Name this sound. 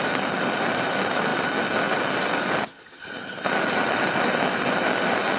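gas lantern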